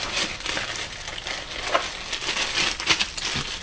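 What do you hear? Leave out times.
Thin clear plastic bag crinkling and rustling in irregular small crackles as it is handled and pulled open.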